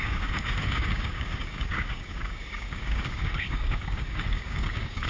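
Wind blowing on the microphone, a steady low rumble, with a few faint clicks.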